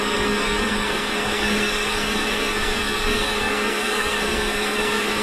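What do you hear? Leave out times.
Pressure washer running with a foam lance spraying foam.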